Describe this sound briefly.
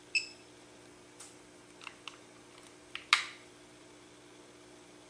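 Sparse small clicks and taps from handling a handheld LCD telemetry display board.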